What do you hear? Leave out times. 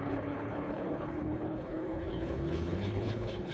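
Toyota Tacoma pickup's engine being revved up and down several times while the truck stays in place, its pitch rising and falling with each blip.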